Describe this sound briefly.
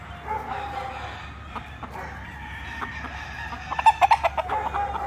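Gamefowl roosters calling.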